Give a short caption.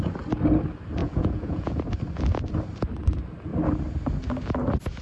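Violent microburst wind gusting hard and buffeting the microphone, with many sharp hits of large hail.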